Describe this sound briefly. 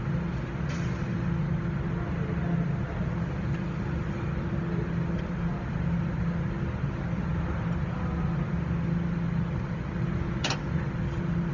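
Nissan pickup's engine idling, a constant low hum heard from beneath the truck.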